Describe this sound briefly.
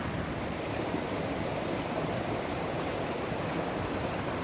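Creek water rushing over rock ledges and small cascades, a steady splashing rush.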